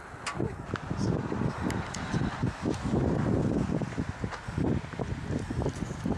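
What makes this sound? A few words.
wind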